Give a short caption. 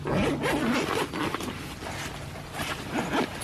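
Zipper on a nylon camera backpack being unzipped in several short pulls, the bag coming open.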